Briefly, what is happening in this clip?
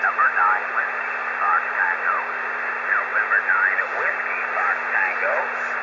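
Speaker audio from the AD5GH Express Receiver, a homebrew HF amateur-band receiver in upper-sideband mode, as its tuning dial is turned up through the 20-metre band. There is a steady, narrow-band hiss of band noise, and garbled single-sideband voices slide up and down in pitch as the tuning sweeps past them.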